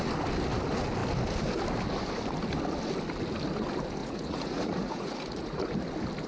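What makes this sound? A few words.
river water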